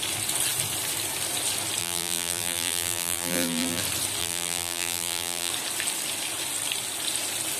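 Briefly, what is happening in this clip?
Breaded chicken pieces deep-frying in hot mustard oil: a steady sizzle with fine crackling.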